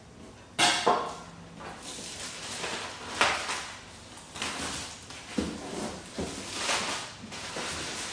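Plastic shrink-wrap being torn and pulled off a cardboard box, crinkling and rustling, with the loudest rips about a second in and again about three and a half seconds in.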